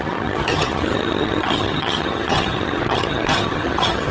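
Knife blade chopping boiled goat intestine into small pieces on a wooden chopping block: a series of sharp knocks, about eight of them, roughly two a second.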